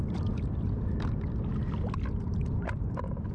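Steady low rumble of water and wind around a fishing kayak at sea, with a few short sharp knocks scattered through.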